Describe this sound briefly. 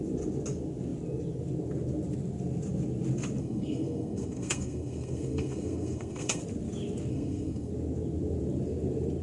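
Hens in nest boxes clucking now and then, faintly, with scattered light clicks, over a steady low rumble.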